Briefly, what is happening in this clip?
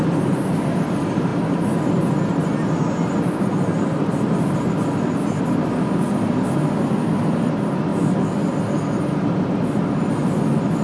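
Steady drone of engine and tyre noise inside a moving car's cabin on a wet road.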